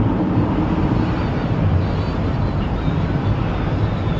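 Motorboat engines running with a steady low hum over a constant rush of noise.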